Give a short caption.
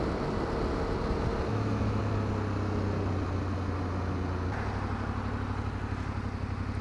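Yamaha Ténéré 700's parallel-twin engine running at a steady cruising speed, with wind and road noise.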